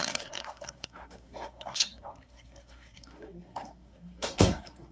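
A dog moving about on carpet right beside the phone: faint scattered clicks and crunches, and a brief louder brushing sound about four and a half seconds in.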